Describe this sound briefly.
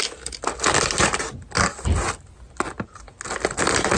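Crinkling and tearing of wrapping being handled.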